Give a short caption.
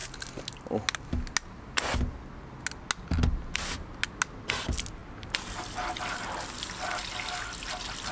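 Garden hose spray rinsing wheel cleaner off a scooter's tyre and rim: the jet hissing and splattering on the wheel and wet paving, with water dripping off.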